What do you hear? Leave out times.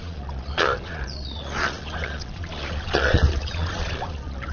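Water splashing and sloshing close to the microphone as people swim through a channel. The splashes come at irregular strokes.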